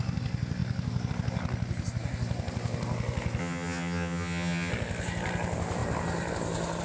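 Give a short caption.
Helicopter flying overhead, its rotor blades beating in a fast, even pulse.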